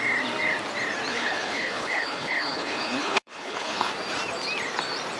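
Outdoor ambience with a small animal repeating a short chirping call a little under three times a second, which stops about two seconds in. Scattered faint bird chirps sound throughout, and the sound cuts out for an instant about three seconds in.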